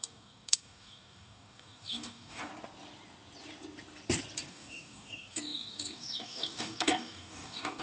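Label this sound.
bird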